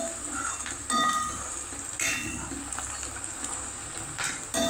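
Chopped green onions frying in oil in a steel kadai, sizzling faintly as they soften. A metal spoon stirs them, scraping and knocking against the pan four times.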